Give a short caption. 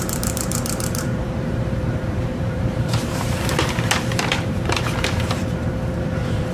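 Small clockwork toy: rapid ratchet clicks while it is wound by hand.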